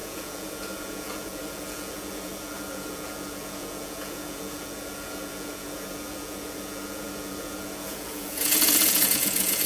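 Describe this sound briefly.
Industrial straight-stitch sewing machine, its motor humming steadily, with three short runs of stitching.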